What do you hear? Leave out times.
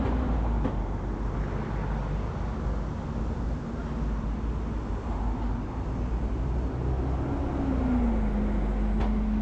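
City street traffic: cars running and passing with a steady low rumble.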